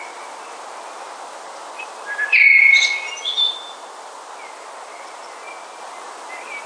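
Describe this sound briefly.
Common blackbird singing.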